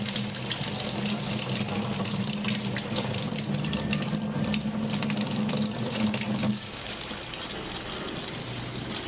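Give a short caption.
Kitchen faucet running, a steady stream of water splashing into the sink. A low steady hum comes and goes underneath.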